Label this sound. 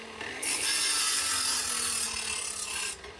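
chop saw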